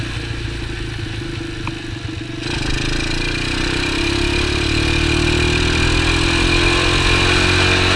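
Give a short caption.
Super pocket bike engine running under way, heard close up from the bike.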